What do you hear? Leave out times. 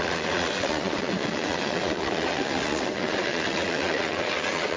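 Freight train of covered hopper cars rolling past at close range: a steady rumble of steel wheels on rail with clickety-clack over the rail joints.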